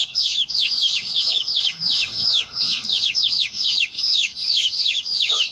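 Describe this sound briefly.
A flock of young chickens peeping nonstop: many short, high, falling peeps overlapping into one continuous chorus.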